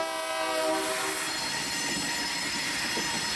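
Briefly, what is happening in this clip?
BNSF diesel freight locomotive's multi-chime air horn sounding as the train approaches.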